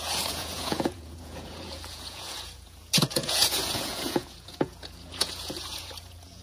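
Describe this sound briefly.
Square-nose shovel mixing wet concrete in a wheelbarrow.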